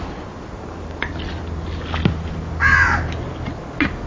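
A single harsh bird call, likely a crow's caw, about three seconds in. Before it come two light clicks about a second apart, from handling on the workbench.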